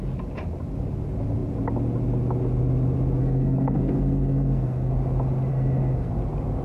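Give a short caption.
GMC Yukon driving, engine and road noise heard from inside the cabin.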